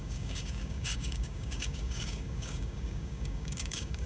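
Hockey trading cards being flipped through by hand: faint slides and scrapes of card stock against the stack, then a quick cluster of sharp clicks near the end.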